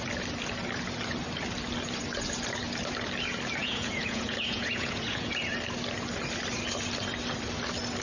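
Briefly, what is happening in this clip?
Water bubbling and splashing from a small ceramic bird-bath fountain's jet, over a steady low hum.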